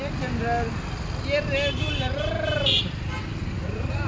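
Voices and chatter around a busy street-food cart over a steady low rumble of street traffic, with a brief sharp high sound about three seconds in.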